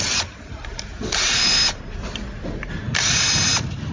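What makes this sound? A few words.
electric screwdriver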